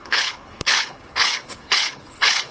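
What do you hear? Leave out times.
Pole lathe bowl turning.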